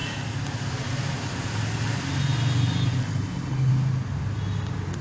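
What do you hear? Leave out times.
Steady low mechanical hum over a faint background noise, with a few brief, faint high-pitched tones.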